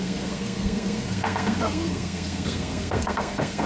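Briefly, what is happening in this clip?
Chopsticks and tableware clinking against a plate in a few sharp taps.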